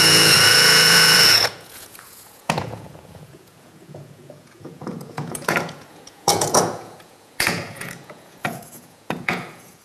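Cordless drill boring a Forstner bit into two boards clamped together, running steadily with a high whine, then stopping about one and a half seconds in. After it, a series of light knocks and rustles as a hand brushes wood shavings off the clamped boards.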